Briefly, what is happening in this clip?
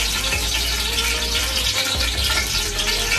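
Chopped onion sizzling in hot oil in an aluminium pot, a steady dense crackle.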